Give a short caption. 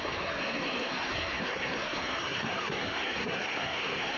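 Shallow stream running over rocks: a steady rush of water.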